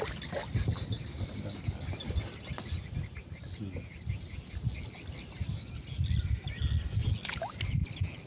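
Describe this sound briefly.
Outdoor ambience of insects and birds chirping steadily.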